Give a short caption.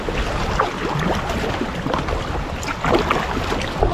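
Kayak paddle strokes: the blades dipping and pulling through calm sea water, with splashing and dripping.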